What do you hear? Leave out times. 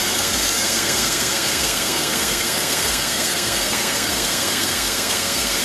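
A double-bone lamb chop searing in hot oil in a small nonstick frying pan: a steady sizzle. Beneath it runs a steady mechanical hum.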